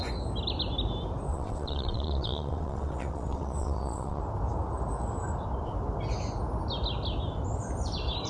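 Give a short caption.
Small birds chirping and calling, with a squirrel's chattering alarm call, a fast run of clicks, coming in a few runs. A steady low background rumble lies under it all.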